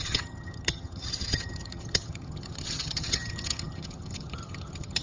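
Handheld golf ball cutter crunching through an old liquid-center balata golf ball, with irregular sharp cracks as the ball splits open.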